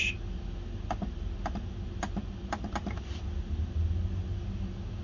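About six sharp clicks from a Lenovo laptop's keys and mouse buttons, unevenly spaced between about one and three seconds in, over a faint low hum.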